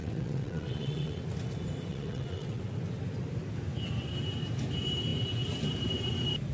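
Steady low rumble of background vehicle noise, with a faint thin high tone through the second half.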